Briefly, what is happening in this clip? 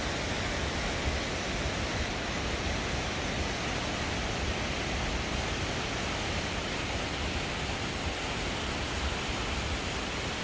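Wallace Falls' water plunging and crashing, a steady, even rush of falling water.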